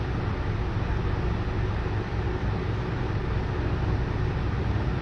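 Steady background noise: a low hum with hiss above it, unchanging, with no distinct sounds standing out.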